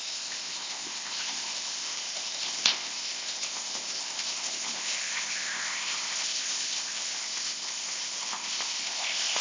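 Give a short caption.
Cornmeal-coated catfish fillets frying in oil in a skillet.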